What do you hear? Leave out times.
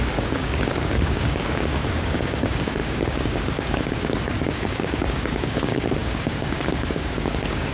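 Steady tropical rain falling on foliage and wet brick paving, a dense patter of drops.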